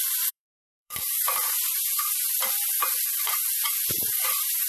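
Hot oil sizzling steadily as pieces of pre-cooked mutton and green chillies fry in a pan, with scattered clicks and scrapes of a steel spatula turning the meat. The sound cuts out for about half a second near the start, then resumes.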